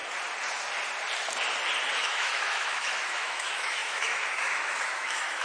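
A steady, dense crackle like applause: the din of a busy table tennis hall.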